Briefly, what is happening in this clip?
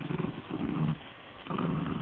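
Small Chihuahua–rat terrier mix growling in play while tugging on a stuffed toy: three low growls.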